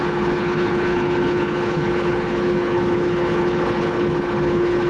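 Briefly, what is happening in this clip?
Miniature railway locomotive's engine running steadily under load, heard from the cab.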